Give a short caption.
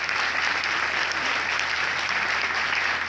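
Audience applauding: a dense, steady round of many people clapping.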